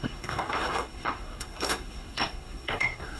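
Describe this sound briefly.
Light clicks and rustles of a pair of scissors being picked up and a paper tag being handled on a craft table.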